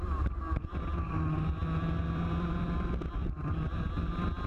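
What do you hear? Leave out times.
A TaG Senior kart's 125cc two-stroke engine running at race pace, close on the onboard camera: its pitch climbs steadily on the straights and drops sharply as the kart slows.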